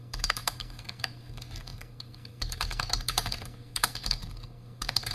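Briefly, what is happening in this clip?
Fast touch-typing on a low-profile backlit computer keyboard.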